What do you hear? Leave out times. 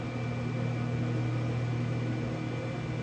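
Steady low hum of a food dehydrator's fan and motor running.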